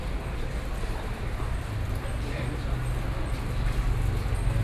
中山區大直里, Taipei City - Quiet neighborhood
Walking through the Street, Sound a variety of shops and restaurants, Traffic Sound
Please turn up the volume a little.
Binaural recordings, Zoom 4n+ Soundman OKM II